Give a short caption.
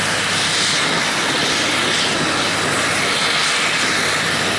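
Claas Jaguar 980 forage harvester running while it chops corn for silage.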